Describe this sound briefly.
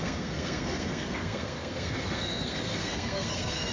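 Diesel-hauled intermodal freight train passing close by.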